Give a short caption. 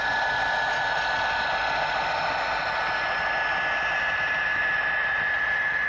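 HO scale Norfolk Southern diesel locomotives with SoundTraxx Tsunami sound decoders playing diesel engine sound through their small onboard speakers: a tinny, bass-less drone with steady tones, getting louder as the train comes closer and passes.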